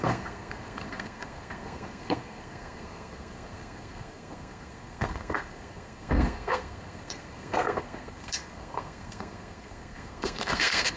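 Scattered light clicks and knocks of metal hand tools and small parts being handled, with a duller thump about halfway through and a quick run of clatter near the end.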